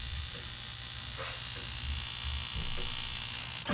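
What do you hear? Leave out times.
Steady electric hum and hiss of the boiler's circulator pumps running while the burner has not yet lit, with a few soft bumps.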